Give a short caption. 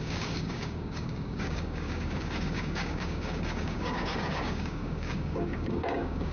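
Plastic cling wrap crinkling and rustling as a sandwich is wrapped tightly by hand, in short irregular crackles.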